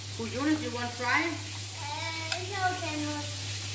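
A fork stirring and tossing a dressed salad in a dish, over a steady hiss of food frying in oil and a constant low hum. A voice talking is the loudest sound through most of it.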